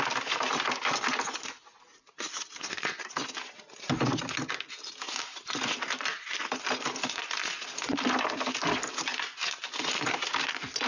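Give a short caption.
Hard pink-dyed reformed gym chalk blocks being snapped and crushed by hand.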